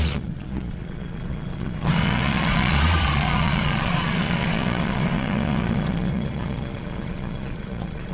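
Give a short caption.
Mahindra 1626 tractor's three-cylinder diesel engine running at steady working speed with a loud, even hum.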